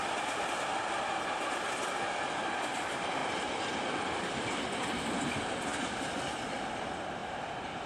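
Container freight train's wagons rolling past, a steady rumble and rattle of wheels on rail that slowly fades over the last few seconds as the end of the train moves away.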